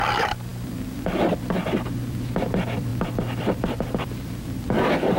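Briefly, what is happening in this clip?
Pencil-on-paper scratching.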